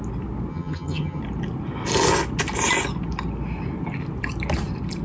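A person eating instant noodles with boiled eggs: quiet chewing with small wet mouth clicks, and two louder short noisy sounds about one and a half and two and a half seconds in.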